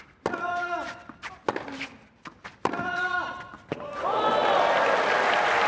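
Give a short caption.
Tennis rallies on a clay court.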